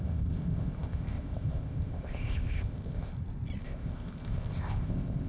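Wind buffeting an action-camera microphone over open water: a steady low rush with no other clear sound standing out.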